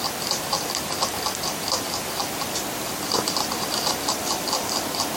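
Hamster drinking from a cage water bottle: faint, irregular tick-tick clicks of its licks on the metal spout, a few a second.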